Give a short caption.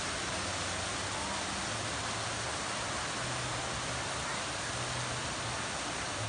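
Fountain water pouring over the rim of a large round basin and splashing into the pool, with bubbler jets; a steady, even rushing hiss.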